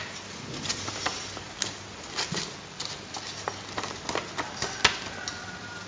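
Sheet of paper being handled and creased by hand while folding origami: scattered small crackles and sharp taps over a faint steady hum.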